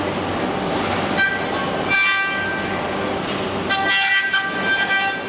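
Steady machine noise from a six-axis robot cell cutting and finishing a plastic car dashboard. Twice, for about a second each, a high multi-tone whine rises over the noise.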